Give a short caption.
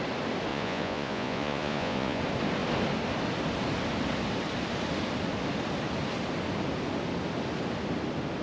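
Steady rush of ocean surf mixed with wind.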